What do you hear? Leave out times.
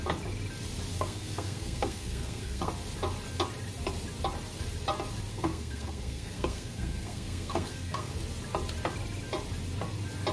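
Diced onions sizzling in oil in a stainless steel pan while being stirred with a wooden spatula, with frequent light clicks and scrapes of the spatula against the pan.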